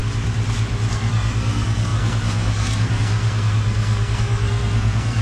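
Steady low mechanical hum of a liveaboard dive boat's onboard engine machinery, heard from inside the boat.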